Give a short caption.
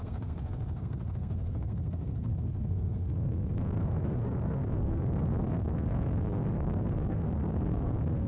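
Helicopter engine and rotor noise, a loud steady rumble.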